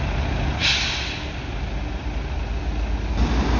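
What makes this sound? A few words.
road traffic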